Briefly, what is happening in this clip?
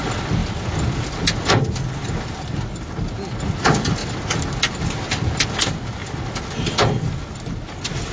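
Heavy rain on a stopped car, heard from inside the cabin: a steady low rumble with irregular sharp taps of drops striking the roof and windshield.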